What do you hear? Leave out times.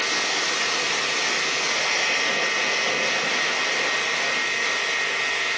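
Pressure washer running, its high-pressure jet spraying water over a Suzuki Swift cylinder head to clean it: a steady loud hiss with a machine hum and high whine.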